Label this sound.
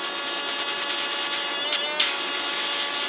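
airbrush compressor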